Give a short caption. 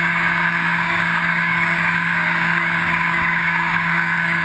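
Electric motor and propeller of a Skywalker 1680 foam wing, heard from on board, running at a steady cruising pitch.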